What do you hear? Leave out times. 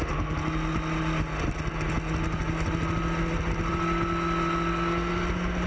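Sport motorcycle engine running at a steady cruising speed.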